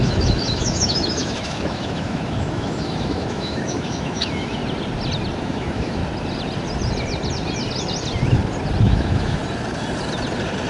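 Songbirds singing in short, quick trilled phrases every few seconds over faint low wind rumble. Near the end a faint rising whir comes in, the small electric RC truck approaching across the dirt track.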